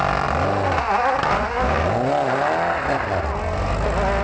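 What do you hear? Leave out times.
Radical SR8 sports-racing car's engine revving hard and pulling away.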